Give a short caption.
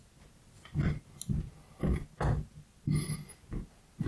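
Footsteps on a hardwood floor.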